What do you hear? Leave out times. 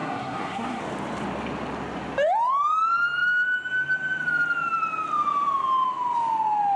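Fire apparatus sirens wailing, the pitch sweeping slowly up and down.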